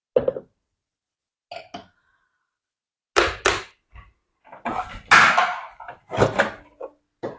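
Knocks and clunks of a bowl and kitchen things being handled, with a louder clatter about five and a half seconds in, as a bowl of white chocolate is put into a microwave oven.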